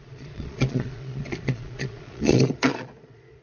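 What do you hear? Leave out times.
Metal tool knocking and scraping against a bolt on a washing machine tub's metal back plate: several sharp knocks over a steady low hum.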